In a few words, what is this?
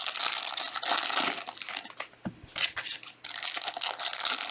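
card pack wrapper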